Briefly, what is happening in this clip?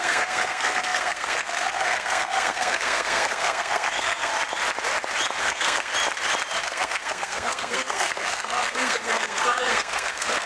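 A large crowd applauding at length, a dense, steady clatter of many hands clapping, with voices calling out over it.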